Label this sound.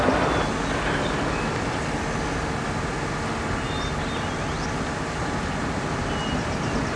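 tractor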